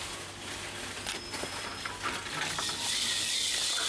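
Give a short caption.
Pepper and a sprig of curry leaves dropped into a clay cooking pot: a few light ticks.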